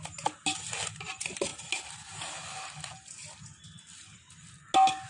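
Fried boondi being stirred through sugar syrup: soft, irregular scrapes and clicks, then one ringing clink of the utensil against the vessel near the end.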